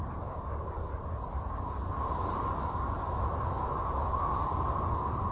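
Uranus 'space sound' made from NASA Voyager 2 data turned into audio: a steady rushing drone with a low rumble underneath and a ringing tone running through it, growing a little louder about one and a half seconds in.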